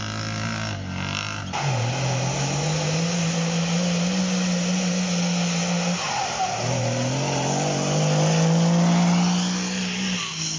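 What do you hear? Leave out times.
Off-road vehicle engines revving hard, the pitch repeatedly rising and falling with the throttle.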